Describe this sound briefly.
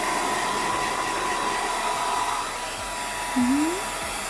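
Handheld hair dryer blowing steadily with a thin whine.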